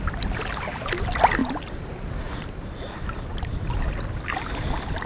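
Shallow river water sloshing and splashing as a released paddlefish swims off from the hand.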